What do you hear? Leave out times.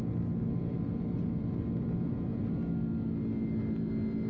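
Jet airliner engines heard from inside the cabin while climbing out after takeoff.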